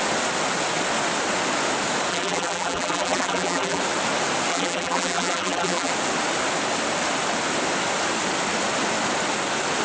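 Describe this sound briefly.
Fast snowmelt mountain stream running as white water over rocks close by, a loud, steady rushing.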